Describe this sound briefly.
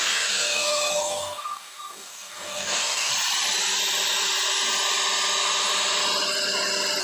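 Handheld angle grinder cutting through the rusty sheet-steel quarter panel of a 1957 Chevrolet.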